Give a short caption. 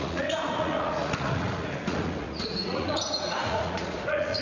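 Basketball game in an echoing gym: the ball bouncing on the court, with players' voices calling out throughout.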